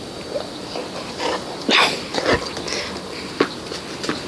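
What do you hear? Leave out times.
A Saint Bernard making a few short, scattered sounds while playing with a ball.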